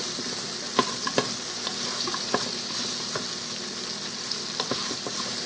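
Onion and celery sizzling in oil in a pressure cooker's inner pot, with a wooden spoon stirring and scraping the bottom to loosen browned bits of roast drippings. The sizzle runs steadily, broken by a sharp knock of the spoon against the pot about once a second.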